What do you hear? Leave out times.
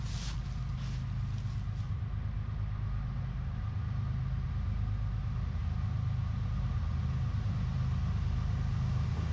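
Approaching CSX freight train, led by a GE ES44DC diesel locomotive: a low rumble that grows steadily louder as the train draws near.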